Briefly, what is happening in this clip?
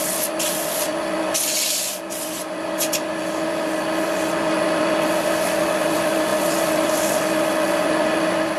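Sandpaper on a pad rubbing against a wooden workpiece spinning on a wood lathe: a hissing scrape that comes and goes as the pad touches and lifts, over the lathe's steady motor hum.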